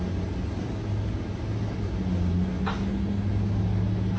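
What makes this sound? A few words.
hum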